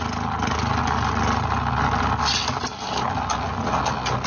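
Two Beyblade Burst spinning tops whirring in a plastic Beyblade stadium, just after launch: a steady spinning hum, with sharp clicks several times from about two and a half seconds in as the tops clash.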